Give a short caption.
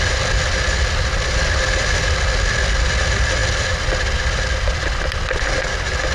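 Motorcycle being ridden, picked up by a camera mounted on the bike.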